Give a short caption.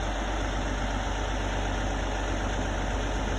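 Large engine running steadily at idle, with a low hum underneath.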